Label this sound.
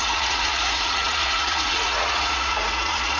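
washing machine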